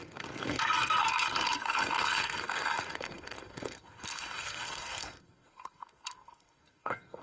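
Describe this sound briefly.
Dry pasta poured into a metal camp pot. A few light clinks.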